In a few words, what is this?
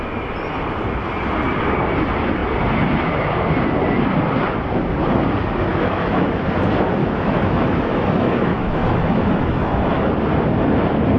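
jet airliner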